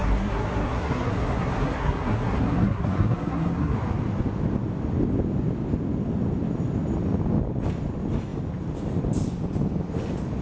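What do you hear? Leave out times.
Hong Kong double-decker electric tram running along its tracks, heard from on board the upper deck.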